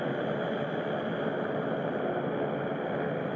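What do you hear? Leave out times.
Jet engines of a Boeing 767 airliner on short final with its gear down, a steady engine noise at approach power.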